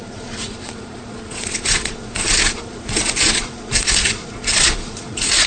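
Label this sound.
scrubbing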